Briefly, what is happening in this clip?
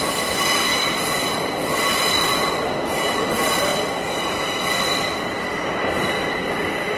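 Bucharest Metro train running through a tunnel, heard from inside the carriage: a steady rumble with high, steady wheel-squeal tones.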